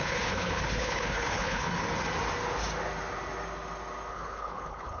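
Class 222 Meridian diesel multiple unit running through at high speed, its rush of wheel and rail noise fading steadily as the train draws away.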